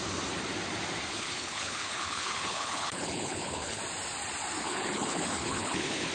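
Small waterfall pouring over rocks close by: a steady rush of water.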